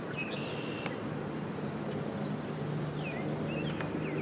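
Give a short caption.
Outdoor ambience: a steady hiss under a low hum.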